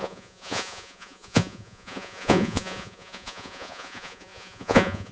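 A handful of separate dull knocks and thuds from objects being handled around office desks, the loudest coming near the end.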